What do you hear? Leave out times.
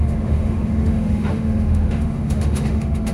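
Scania double-decker bus heard from inside the upper deck: a steady low engine drone.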